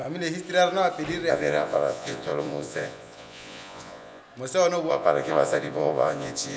Mphahlele, South Africa - Kgagatlou Secondary School
Keleketla! Library workshop for publication at Kgagatlou Secondary school in Ga-Mphahlele. The purpose of the workshop was towards developing new content for our second publication 58 Years To The Treason Trial.